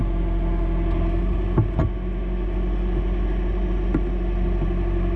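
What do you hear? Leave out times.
Bucket truck engine running steadily with a low hum, with a few sharp clicks of hardware.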